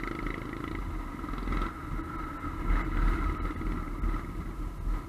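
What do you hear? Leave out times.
Royal Enfield Himalayan's 411 cc single-cylinder engine running steadily while riding, heard from the bike itself, over an uneven low rumble.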